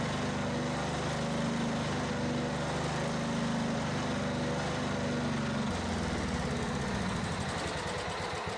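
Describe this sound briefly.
Kohler Pro 16 hp riding-mower engine running steadily after a carburettor cleaning. A mild surge remains, which the owner puts down to dirt still in the low-speed idle jet.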